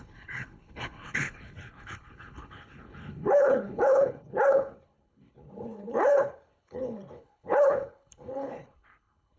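A dog barking: three quick loud barks about three seconds in, then four more spaced about a second apart near the end.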